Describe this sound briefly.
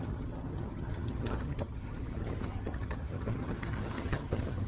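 Mountain bike rolling along dirt singletrack: steady tyre noise with the bike rattling over bumps, and sharp knocks scattered throughout.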